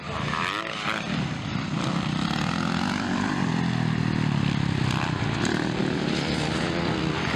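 Motocross bike engines racing past, their pitch rising and falling as the riders rev up and back off. The engine note is loudest around the middle.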